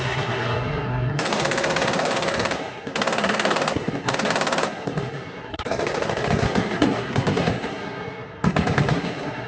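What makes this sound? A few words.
machine gun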